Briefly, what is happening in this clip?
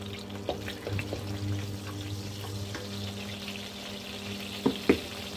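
Cumin seeds sizzling steadily in hot ghee in a steel kadhai as they roast, over the steady low hum of an induction cooktop. Several sharp clicks.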